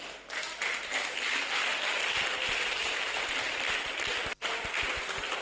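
Audience applauding: a dense, steady patter of many hands clapping that thins out near the end.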